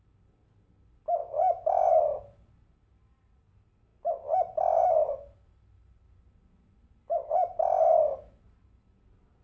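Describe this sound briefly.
Caged spotted dove (tekukur) cooing, a 'kuk 3' type.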